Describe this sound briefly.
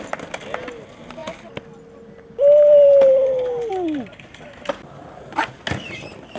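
Skateboards on concrete: wheels rolling, repeated sharp clacks of tails popping and boards landing, and trucks grinding along concrete ledges and a curb.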